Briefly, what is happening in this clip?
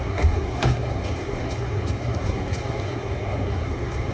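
Chef's knife slicing a red bell pepper, the blade knocking on the cutting board.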